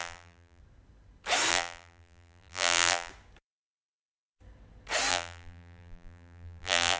Hitachi DS12DVF3 power screwdriver. Driving fordward and backwards. Shoert drives. Recorded with Zoom H4 handy recorder.
electric, power-tool, skrewdriver